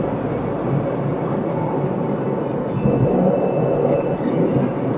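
Steady road and tyre noise with engine hum inside a car cruising on an expressway.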